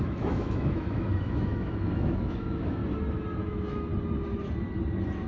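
London Underground District line train heard from inside the carriage while running along the track: a steady rumble of wheels on rail with a faint electric motor whine that slides slowly in pitch.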